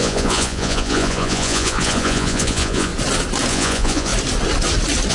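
Footsteps crunching on a gravel path in irregular steps, with birds calling.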